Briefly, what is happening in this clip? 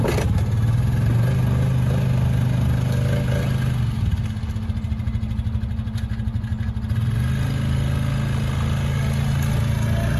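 Honda ATV engine running and revving as the four-wheeler is backed down a trailer ramp and driven off.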